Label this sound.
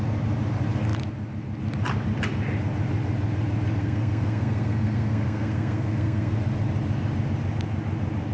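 truck engine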